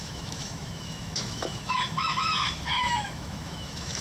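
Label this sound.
rooster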